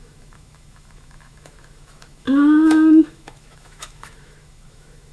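A short, steady hummed 'mm' from a woman's voice, a little under a second long, midway through. Around it are faint clicks and light taps of small packaged items being handled.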